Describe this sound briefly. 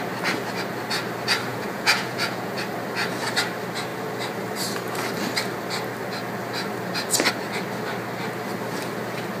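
West Highland white terrier humping a large plush stuffed dog: faint, irregular scratchy rustles and clicks of fur rubbing on the plush, with light panting.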